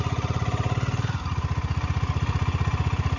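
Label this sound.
motorcycle engine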